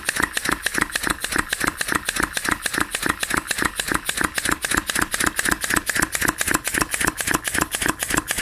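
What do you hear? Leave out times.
3D-printed V-twin compressed-air engine running, each cylinder's quick exhaust valve letting go with a sharp crack of released air.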